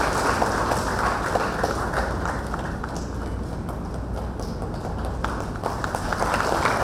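A congregation applauding: dense clapping that eases off midway and swells again about five and a half seconds in.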